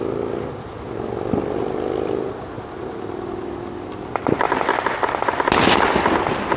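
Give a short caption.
Fireworks going off.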